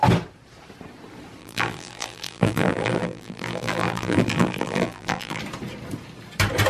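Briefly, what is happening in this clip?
Scattered clicks, knocks and scrapes of metal parts being handled as a replacement Dell 200 W power supply is fitted into a Dell Optiplex small-form-factor desktop's steel chassis and its cables are pressed into place.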